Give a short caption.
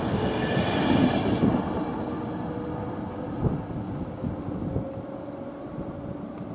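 Czech Railways passenger coaches rolling past as the train pulls out: wheel and rail noise with thin, slowly rising tones.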